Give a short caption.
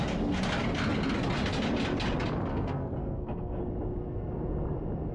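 SheiKra, a B&M dive coaster, with its train rolling over the top of the lift hill: wind buffets the rider-worn microphone among irregular clattering clicks.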